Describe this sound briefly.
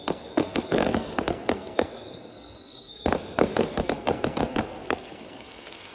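Fireworks going off: rapid strings of sharp bangs and crackles in three volleys.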